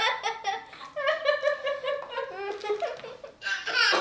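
Several people laughing together in repeated bursts, with a short lull a little after the middle.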